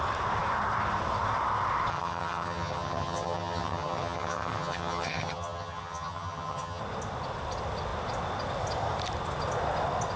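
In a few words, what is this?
insect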